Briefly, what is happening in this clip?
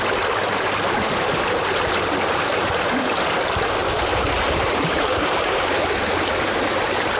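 Running stream water: a steady, even rush with no breaks.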